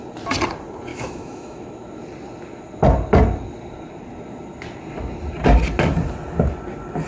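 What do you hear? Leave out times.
Irregular knocks and clunks of a telescoping metal pole being handled in a bar stool's seat.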